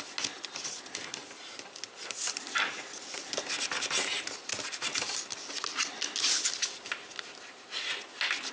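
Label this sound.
paper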